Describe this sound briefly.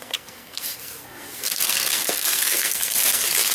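Clear plastic packaging bag around a robot vacuum crinkling as hands handle it.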